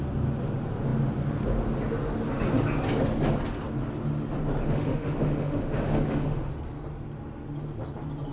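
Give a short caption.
Cable-car gondola rumbling and clattering from inside the cabin as it runs through the station's wheel conveyor, with a steady low hum and scattered clacks.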